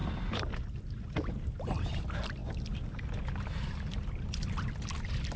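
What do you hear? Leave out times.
Water splashing and washing against a kayak hull over a steady rumble of wind on the microphone.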